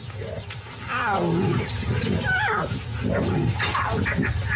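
Lion cubs growling and yowling as they play-fight, a series of short wavering calls over low grumbles.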